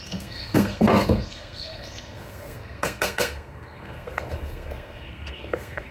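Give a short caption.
A cardboard toy box and a hard plastic toy figure being handled: scattered knocks, scrapes and rustles.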